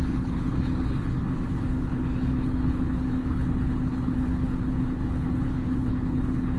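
Engine running steadily at a constant speed, with an unchanging hum.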